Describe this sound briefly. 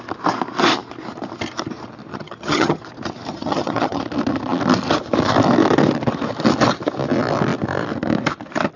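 Wrapped trading-card packs rustling and crinkling as they are pulled out of a cardboard hobby box and set down in stacks, with scraping and light taps of cardboard against the table.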